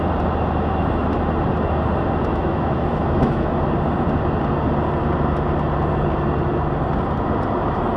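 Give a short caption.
2003 Jaguar X-Type's 2.5-litre V6 heard from inside the cabin over steady tyre and road noise.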